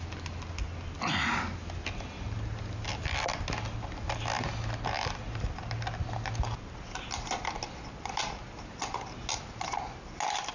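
Small clicks, taps and rubs of hands working a tight new rubber fuel hose onto the plastic outlet of a fuel pump assembly and fitting its hose clamp, with one louder rub about a second in.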